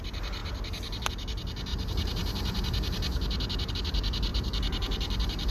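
P-SB7 spirit box sweeping through radio frequencies: a steady hiss of static chopped into rapid, even pulses by the scan, with a single sharp click about a second in.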